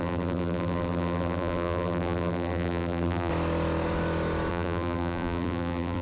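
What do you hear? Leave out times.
Yamaha Grizzly 660 ATV's single-cylinder four-stroke engine running loud while riding a trail.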